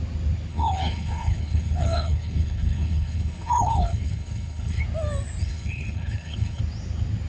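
Short, wavering chirp-like animal calls, several scattered across a few seconds, over a steady low rumble.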